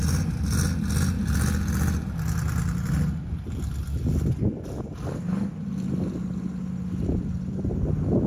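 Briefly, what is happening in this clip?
Car engines running, with wind noise on the microphone.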